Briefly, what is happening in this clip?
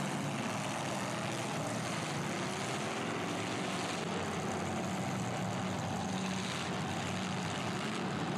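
Several demolition derby cars' engines running loudly together, revving up and down.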